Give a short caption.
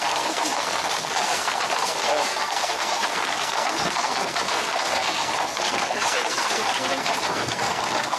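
Camargue horses' hooves clip-clopping on a paved road as a herd moves along at a walk and trot, mixed with the voices and shouts of a crowd close around them.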